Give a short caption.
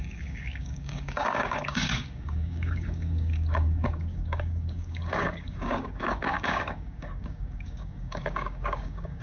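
Wet squelching and splashing as a soaked plush toy is squeezed and dunked in a bowl of water, in several short bursts.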